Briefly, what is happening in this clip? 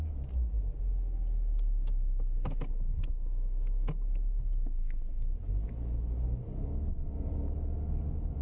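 Toyota C-HR heard from inside the cabin while driving: a steady low engine and road rumble, with the engine note rising in places as it accelerates and a few short sharp clicks. The car is on a test drive to catch an intermittent clunk that comes when the throttle is pressed after braking.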